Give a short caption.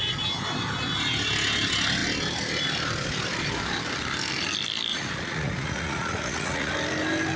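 Motorcycle engine running while riding in traffic, with road noise and other vehicles around; the engine is fed from a home-made HHO (hydrogen) kit bubbler into its carburettor.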